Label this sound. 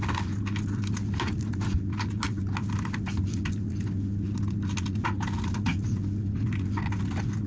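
handling fittings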